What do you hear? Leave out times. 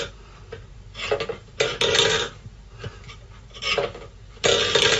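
Metal bowls clattering on a wooden floor in a string of uneven knocks as a cat paws at them.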